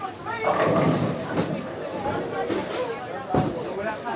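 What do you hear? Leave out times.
Bowling-alley room sound: indistinct voices of people talking.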